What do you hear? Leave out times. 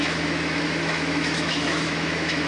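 Compact tractor engine driving a PTO wood chipper, running with a steady drone and hum.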